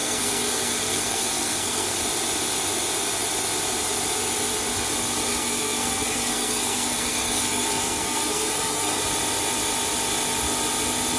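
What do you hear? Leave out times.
Homemade 220 V disc sander, a 20 cm sanding disc driven by an electric motor, running steadily with nothing against the disc.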